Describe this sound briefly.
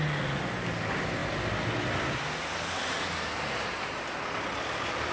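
Street traffic.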